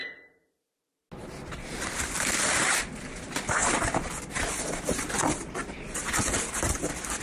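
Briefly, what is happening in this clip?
Cardboard and black foam boards being unpacked and handled: irregular bursts of scraping and rustling.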